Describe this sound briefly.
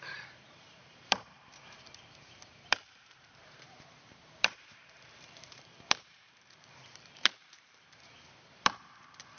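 An axe chopping into the trunk of a black gum tree being felled.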